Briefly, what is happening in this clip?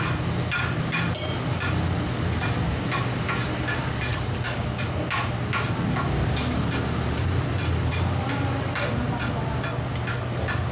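Spoon and fork clinking against a ceramic plate while eating.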